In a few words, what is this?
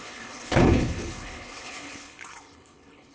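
thump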